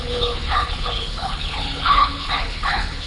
Kangle Station, Taitung City - Quiet little station
Quiet little station, Birdsong Traffic Sound
Taitung City, Taitung County, Taiwan, 9 September 2014, 09:21